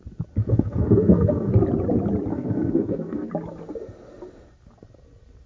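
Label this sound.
cat, buffalo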